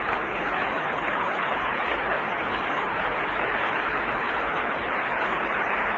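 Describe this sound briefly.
Concert-hall audience applauding.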